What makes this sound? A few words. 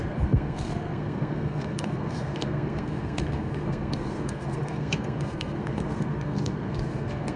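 playing cards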